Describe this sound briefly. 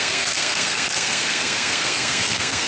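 Footsteps crunching and snapping on dry leaf litter and twigs.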